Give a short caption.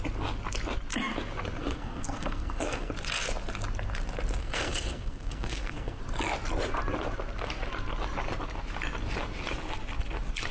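Close-miked biting and chewing of raw shrimp, with many small crackles and clicks as prawn shells are pulled apart by hand.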